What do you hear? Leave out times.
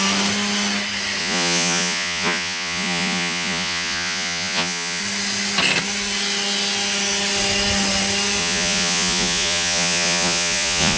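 DeWalt 20V MAX brushless cordless string trimmer starting up and running at high speed with a steady motor whine, its spinning line cutting weeds with frequent ticks and slaps. The motor's pitch dips briefly a few times.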